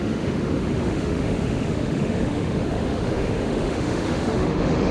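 Ocean surf breaking and washing in over the sand at close range, steady throughout, with wind rumbling on the microphone.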